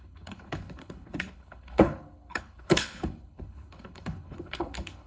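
Hands working a StopBox quick-access handgun box, pressing its mechanical push-button plungers and handling the hard plastic lid: a string of irregular clicks and knocks, the loudest about two and three seconds in.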